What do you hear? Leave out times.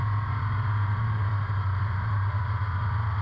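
360 sprint car V8 running at racing speed, heard on board the car, a steady loud drone held through the laps.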